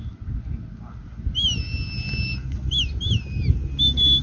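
Sheepdog handler's whistle commands from across the field: a long held note about a second in, then two quick rising-and-falling chirps, then two short notes near the end.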